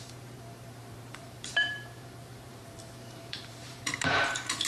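Kitchen utensils clinking: a single clink with a short ring about two seconds in, then a clatter of plastic measuring spoons being set down on the counter against a metal spoon near the end.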